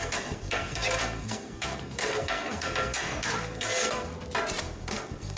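Two steel spatulas scraping, chopping and clacking on a flat-top teppanyaki griddle as egg is scrambled, with many quick irregular metal clicks over a sizzle.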